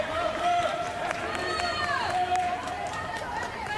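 High voices shouting long calls on a football pitch, one slide falling into a held note, with a few sharp claps in between, over stadium background noise.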